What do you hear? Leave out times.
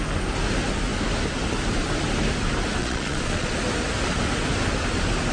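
Heavy rain pouring down on pavement and street, a loud, steady wash of noise, with a low rumble coming and going underneath.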